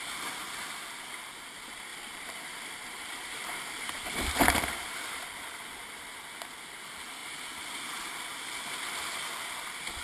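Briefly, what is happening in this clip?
Whitewater rapids rushing steadily around a kayak.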